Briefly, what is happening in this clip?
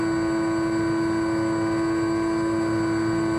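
Brushless electric motor and three-blade 9x6 propeller of a SkyWalker FPV plane in flight, picked up by the onboard camera as a steady drone with wind rush.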